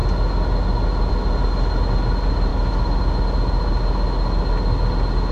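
Steady in-cabin hum of a Mitsubishi Mirage G4 idling with its air conditioning running.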